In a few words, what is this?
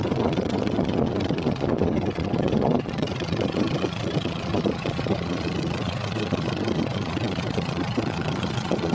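aircraft engine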